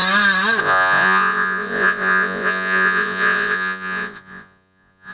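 Husqvarna motocross bike's engine revving hard through a corner, its pitch wavering and dipping briefly about half a second in, then held steady before fading out about four and a half seconds in as the bike moves off; a short faint return of the engine near the end.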